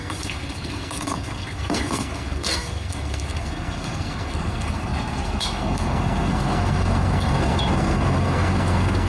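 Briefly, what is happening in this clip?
Metal tongs and a spoon clinking and scraping against a stainless steel mixing bowl as a wet glass-noodle salad is tossed and served, with scattered sharp clinks over soft, wet stirring.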